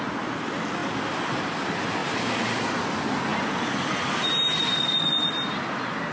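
Steady outdoor background noise, with a brief high, steady tone lasting about a second roughly four and a half seconds in.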